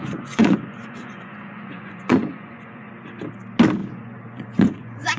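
Stunt scooter clattering on a plywood ramp and box during a bunny hop and 90 off: about five sharp knocks of wheels and deck on wood, the loudest just before the middle.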